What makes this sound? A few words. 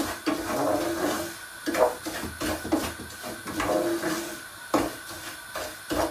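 spoon stirring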